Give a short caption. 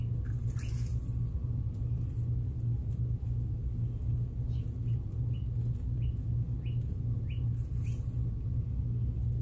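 A steady low hum throughout, with faint high chirps in short runs of four to six, several times over. A few brief soft scratchy clicks come between them.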